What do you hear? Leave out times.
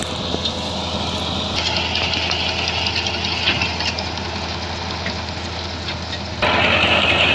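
Mahindra Novo 605 DI 4x4 tractor's diesel engine running steadily under load, driving a PTO straw reaper whose rotor and blower add a rushing whir as it chops stubble into bhusa.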